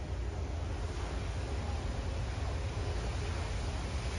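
Staged earthquake-and-flood effect: a loud, steady deep rumble under the rush of a torrent of water pouring through a subway-station set.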